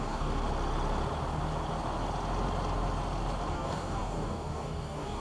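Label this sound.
truck engine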